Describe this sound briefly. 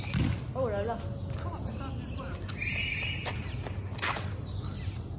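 A ball bouncing on asphalt: several scattered sharp knocks.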